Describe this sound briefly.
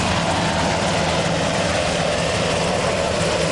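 Sikorsky UH-60 Black Hawk helicopter flying low past, loud and steady: the rapid chop of its main rotor blades over the whine of its twin turboshaft engines.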